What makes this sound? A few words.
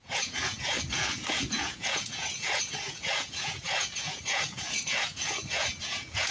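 hand saw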